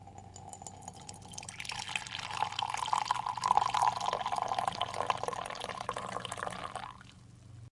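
Coffee being poured in a steady stream into a ceramic mug, a splashing, filling sound that builds over the first couple of seconds and stops about seven seconds in.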